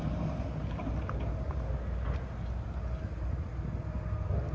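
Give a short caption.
A steady low engine rumble runs throughout.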